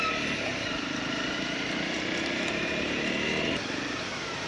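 Honda CRF250L single-cylinder engine running on the move over gravel, its note climbing slightly, then dropping away nearly four seconds in, over steady wind and road noise.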